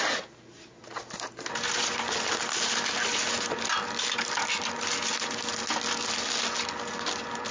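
Cardboard motherboard box and its packaging being handled: flaps and lid sliding, plastic wrapping crinkling, and small knocks as the board and accessories are lifted out. A short rustle comes first, then a pause of about a second, then steady rustling with scattered clicks from about one and a half seconds in.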